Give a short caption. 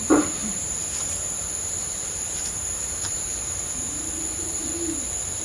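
Steady insect chorus, two even high-pitched tones.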